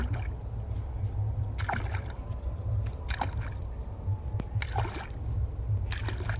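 Saltwater popping cork jerked across the water five times, about every second and a half. Each pop is a short splash and chug from its cup face with a subtle click, over a steady low rumble of water at the microphone, which sits at the water line.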